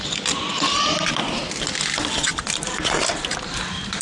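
Handling noise: scattered light clicks and rustling from hands working at the motorcycle's throttle body, with a sharper tap about three seconds in.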